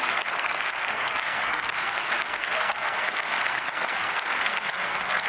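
Applause from members of parliament: many people clapping steadily, the claps blurring into an even patter.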